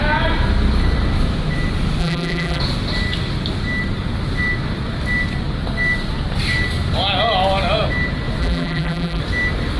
Beichen St., Magong City - Garbage truck
Garbage truck, Next to the market
Magong City, Penghu County, Taiwan, 21 October, ~13:00